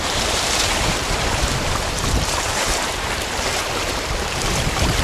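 Rushing mountain river water with wind buffeting the microphone, a steady loud noise with an uneven low rumble.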